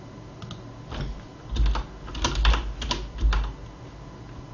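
Computer keyboard typing: a short run of keystrokes through the first three and a half seconds, then it stops.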